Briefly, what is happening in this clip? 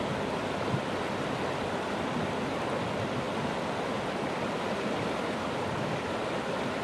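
Creek water rushing steadily over rocks through a shallow rapid.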